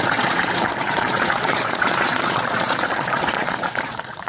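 Fish molee stew boiling hard in a pot: a dense bubbling and popping. Near the end, thick coconut milk is poured in and the bubbling quietens.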